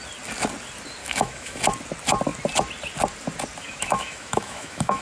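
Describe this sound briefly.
Chef's knife chopping a green bell pepper on a wooden cutting board.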